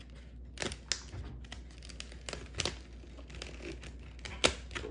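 Thin vacuum-formed plastic mold crinkling and crackling as it is flexed by hand to free the sugar casting. The crackles are irregular, with a few sharper cracks about a second in, around three seconds and near the end.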